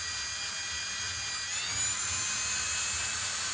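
Power drill running steadily, driving a drywall screw through pegboard into metal wall studding, with a whine that steps up in pitch about one and a half seconds in. The screw takes a moment to catch in the metal stud before it bites.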